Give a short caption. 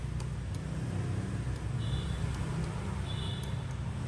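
Steady low rumble of road traffic, with a few light clinks of a metal spoon against a ceramic porridge bowl, the first ringing briefly.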